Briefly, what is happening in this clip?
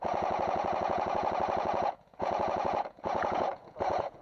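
Airsoft replica firing full-auto: five bursts of rapid automatic fire.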